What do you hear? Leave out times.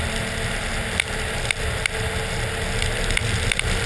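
Pickup truck on a Sno Trex rubber track system driving, heard from outside the truck's body: a steady low rumble with a drone that slowly rises and falls in pitch.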